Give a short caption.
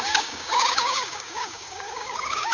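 Brushless RC outrigger boat with a TP Power motor making repeated high-speed passes: a high motor whine that rises and falls in pitch with the throttle, swelling as the boat comes by and fading as it runs away, several times over.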